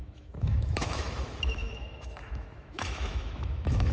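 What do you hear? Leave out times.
Badminton singles rallies on a wooden sports-hall floor: sharp racket hits on the shuttlecock, feet thudding and shoes squeaking briefly as the players move.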